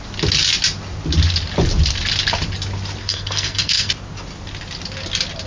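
Magnetic mesh bug-screen door curtain rustling as someone walks through it, its halves swishing and clicking back together in a series of short scratchy rustles and a few light clicks over the first few seconds.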